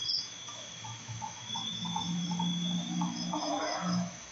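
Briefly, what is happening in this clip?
Background insects chirping.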